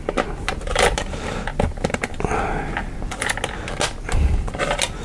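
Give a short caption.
Hard plastic display-stand parts of a Bandai Metal Build 00 Qan[T] clicking and rattling as a clear plastic ring and a white support arm are handled and fitted onto the base: scattered small clicks.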